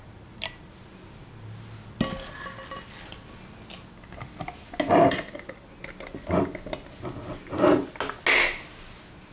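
A glass swing-top jar and its clamp lid being handled, giving a string of glassy clinks and clacks. The loudest is a sharp clack about eight seconds in, as the glass lid is clamped shut.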